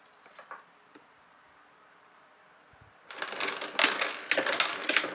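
Coins clattering and clinking in the clear rotating drum of a homemade automatic coin counter and sorter for 1, 2, 5 and 10 baht coins, as the coins are carried round and dropped into the sorting chutes. A few clinks come at the start, then a lull of about two and a half seconds, then a dense, loud run of clatter from a little past halfway.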